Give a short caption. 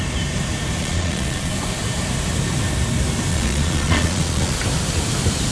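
Saxon narrow-gauge steam locomotive, a DR class 99.77 2-10-2T tank engine, drifting slowly toward the listener with a steady low rumble of engine and wheels.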